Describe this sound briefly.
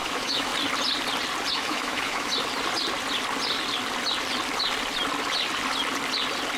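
Steady trickling running water.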